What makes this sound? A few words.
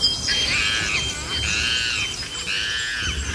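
animal calls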